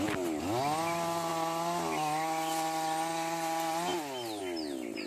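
Two-stroke chainsaw revving: the throttle opens about half a second in, the engine holds at high speed for about three seconds with a slight dip midway, then falls back toward idle. Birds chirp near the end.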